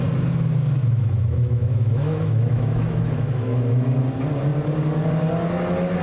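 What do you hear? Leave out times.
MGF race car's four-cylinder engine heard from inside the cockpit, running hard.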